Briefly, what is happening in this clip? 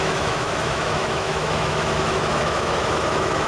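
High Speed Train coaches rolling slowly past as the train slows.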